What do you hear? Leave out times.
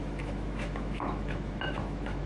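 A pink bowl scraper stirring dry flour and sugar in a glass mixing bowl, knocking against the glass in a string of about eight sharp clicks, several with a brief glassy ring.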